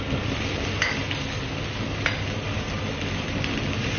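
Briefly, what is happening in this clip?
Marinated chicken pieces sizzling steadily on a hot stone grill plate as more are laid on with metal tongs.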